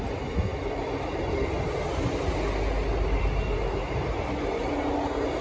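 GWR Intercity Express Train running past the platform: a steady rumble of wheels on rail and underfloor machinery.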